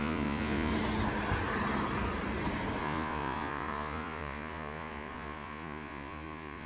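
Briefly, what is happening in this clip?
Turntable ladder fire engine's diesel engine running as it pulls away.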